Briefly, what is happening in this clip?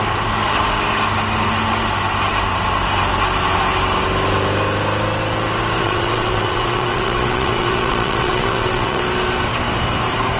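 Air-cooled Volkswagen flat-four engine of a Formula Vee single-seater racing at speed, heard from onboard. Its note climbs and drops several times as it is driven through the gears, over a steady rush of wind and road noise.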